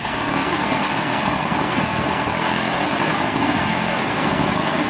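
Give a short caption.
Single-cylinder diesel engine running steadily, driving the hydraulic press of a concrete hollow block machine.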